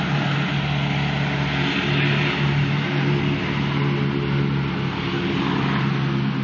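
Boeing B-17 bomber's four Wright Cyclone radial engines at takeoff power, a loud steady drone.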